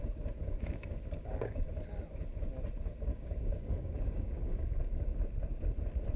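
Small fishing boat's engine idling, a steady low rumble.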